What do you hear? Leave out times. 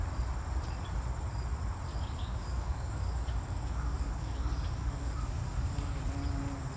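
Steady outdoor insect chorus, a continuous high-pitched trill.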